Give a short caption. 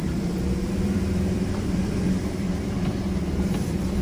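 Ford Ranger PX3 4x4 driving on a dirt track, its engine and running gear a steady low drone.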